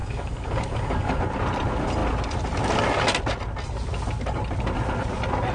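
1910 belt-driven Columbia hay baler at work, its plunger packing hay in one crunching stroke a little after two and a half seconds in that builds up and ends in a sharp crack. Under it runs the steady drone of the Farmall H tractor's engine driving the belt.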